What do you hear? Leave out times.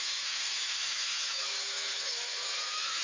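Power saw cutting wood in several long passes, its whine dipping in pitch now and then, with sharp knocks and clatter of wood and tools being handled between cuts.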